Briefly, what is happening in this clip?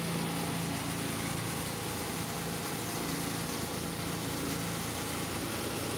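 Water tanker truck's engine running steadily, a constant hum with no change in speed.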